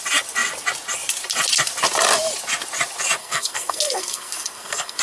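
A dog whining in short whimpers, twice, one about two seconds in and a falling one about four seconds in, over clicking and rustling as shotgun shells are handled in a canvas bag.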